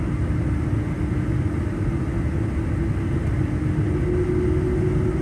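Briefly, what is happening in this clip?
Boeing 757-200 jet engines heard from inside the cabin, running at low thrust with a steady hum as the airliner lines up on the runway.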